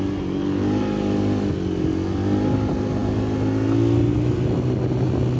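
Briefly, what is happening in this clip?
Kawasaki KFX90 quad's small single-cylinder four-stroke engine running under way, its pitch rising and falling as the throttle is worked.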